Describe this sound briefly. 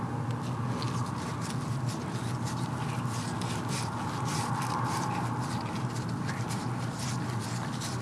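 Hand digging in soil around a buried pop-up sprinkler head: irregular short scrapes and clicks over a steady low hum.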